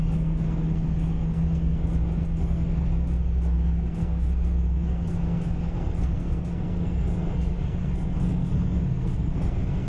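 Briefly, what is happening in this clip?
Steady road and engine noise inside a Kia car cruising at expressway speed, with a constant low drone under the tyre rumble.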